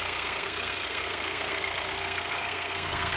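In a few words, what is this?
car engine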